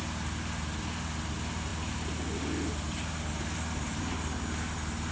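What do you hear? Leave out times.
A steady low mechanical hum.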